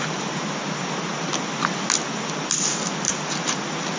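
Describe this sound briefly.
Scattered sharp clicks and snaps from small material being worked in gloved hands.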